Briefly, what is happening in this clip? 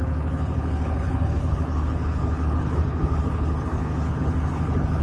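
Shimabara Railway diesel railcar pulling away from a stop and accelerating, heard from inside the car.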